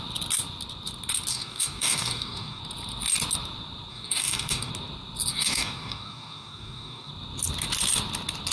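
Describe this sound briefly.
Handful of 50p coins clinking against one another as they are shuffled and turned over in the hands.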